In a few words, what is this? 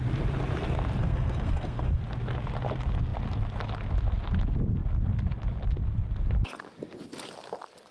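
post-hole digger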